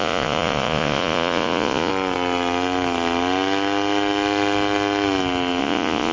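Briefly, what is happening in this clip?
Gasoline engine and propeller of a large radio-controlled aerobatic model airplane running in flight.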